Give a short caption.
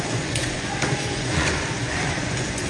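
Pork bones being moved by hand in a stainless steel stockpot of water, giving a few sharp clicks and knocks.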